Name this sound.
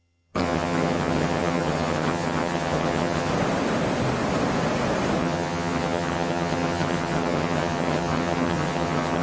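dam spillway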